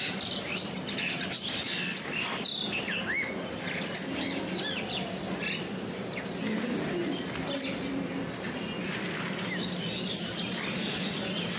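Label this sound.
birds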